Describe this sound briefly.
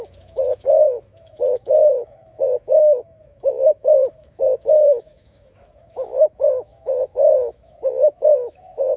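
Spotted dove cooing: phrases of short low coos repeated over and over, each phrase a few notes long, with brief pauses between phrases.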